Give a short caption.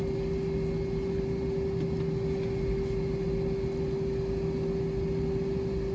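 Cabin noise of an Airbus A321 taxiing: a steady low rumble with an unbroken droning tone, the engines at taxi power.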